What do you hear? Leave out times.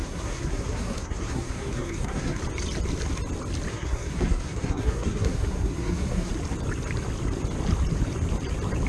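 Kayak moving under a Watersnake T24 electric trolling motor: a low, uneven rumble of water along the hull and wind on the microphone, with a faint steady high whine throughout.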